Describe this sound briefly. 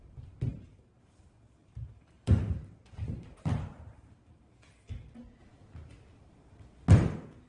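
A barefoot dancer's body and feet thudding and scuffing on a stage floor during floorwork: about eight irregular thumps.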